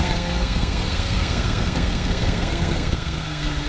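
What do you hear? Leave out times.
Motorcycle engine running on the road, its note rising and falling again and again as the throttle opens and closes, with steady wind noise over it.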